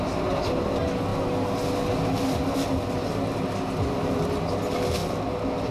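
Steady mechanical hum with a low rumble, likely a motor or machine, with a few short light crackles in between.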